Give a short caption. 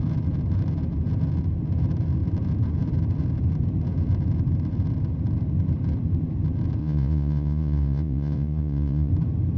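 Cabin noise inside a Boeing 747-8 airliner descending on approach: a steady, deep rumble of the General Electric GEnx turbofan engines and airflow over the fuselage, with a fainter hiss above it, unchanging throughout.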